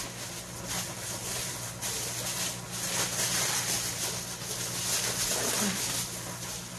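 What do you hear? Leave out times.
Thin plastic food-prep gloves crinkling and rustling in irregular crackly bursts as they are pulled on and worked by hand in a bowl of ground meat. A low steady hum runs underneath.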